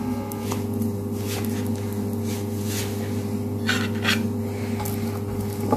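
Bun halves toasting in ghee in a frying pan, with a faint sizzle and a few soft crackles, over a steady low hum.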